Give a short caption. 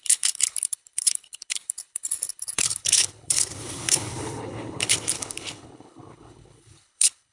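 Acrylic beads clicking and rattling against each other and the clear plastic compartment tray as fingers pick through and sort them. It is an irregular run of sharp clicks, with stretches of low rubbing as the beads are pushed around.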